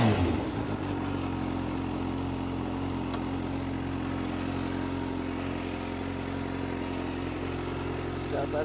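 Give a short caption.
Kawasaki Ninja H2 SX SE's supercharged inline-four running at low revs while being ridden gently. Five short throttle blips make the pitch rise and fall.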